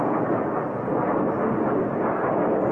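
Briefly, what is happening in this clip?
A JAS 39 Gripen fighter's Volvo RM12 turbofan heard from the ground as the jet manoeuvres overhead.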